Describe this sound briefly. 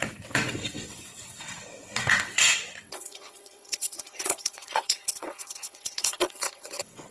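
Plastic handling noise from an electric bug zapper racket being reassembled: irregular clicks, taps and rubbing as the handle casing is fitted together and battery cells are pushed in.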